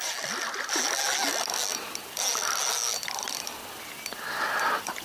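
Spinning reel whirring and clicking in three short spells as a hooked carp is played on the rod.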